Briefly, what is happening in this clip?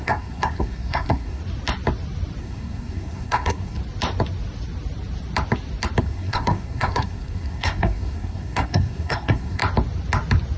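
A small tactile push button on a breadboard clicking under a fingertip as it keys Morse code for "HELLO". The clicks are short, sharp and quiet, coming in irregular groups with short pauses between letters.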